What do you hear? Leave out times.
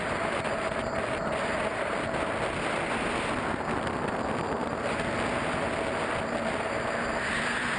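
DeadCat quadcopter's electric motors and propellers whirring in flight, loud and steady under a rushing hiss, picked up by the camera riding on the quadcopter.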